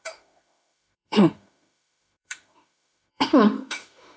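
A woman eating salad makes two short wordless vocal sounds that fall in pitch, the second, about three and a half seconds in, longer and louder, with a few faint clicks between them.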